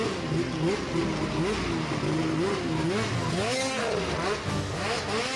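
Polaris race snowmobile's engine revving up and down repeatedly, about two revs a second, as the sled is ridden hard through snow, with one higher rev about three and a half seconds in.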